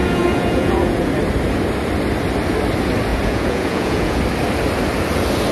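Ocean surf breaking and washing up a sandy beach in a steady rush of noise, a little brighter near the end as a wave washes in around the feet.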